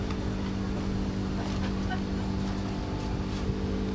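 A steady machine hum over a constant noise bed, unchanging throughout, with a few faint light clicks on top.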